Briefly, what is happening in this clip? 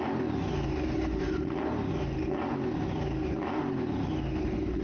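2022 Triumph Speed Twin 1200's parallel-twin engine idling through an X-pipe and Cone Engineering shorty mufflers.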